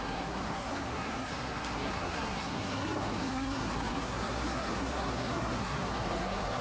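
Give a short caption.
Steady road traffic on a wet city street, cars passing.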